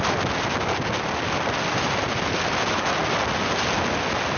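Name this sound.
wind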